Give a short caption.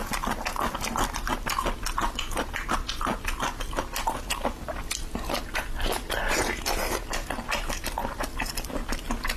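A person biting and chewing spicy chicken heads close to a clip-on microphone: a dense run of wet mouth clicks and smacks.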